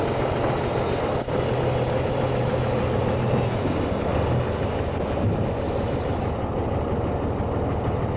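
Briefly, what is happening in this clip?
Heavy off-road truck engine running under load as the truck crawls over steep, rough ground on a trial course. The revs rise and fall a few times.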